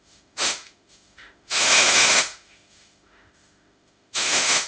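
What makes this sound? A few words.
aerosol spray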